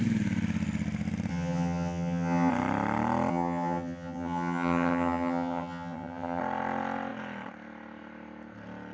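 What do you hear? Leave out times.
Moto Guzzi Bellagio's transverse V-twin through Quad D mufflers, pulling away and accelerating hard. The revs climb and drop sharply with each of about four upshifts as the bike fades into the distance.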